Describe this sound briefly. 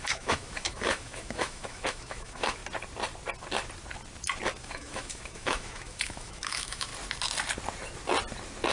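Close-mic eating sounds: chewing and crunching food, a steady run of small wet mouth clicks and crunches.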